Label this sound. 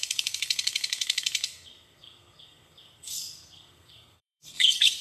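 lovebird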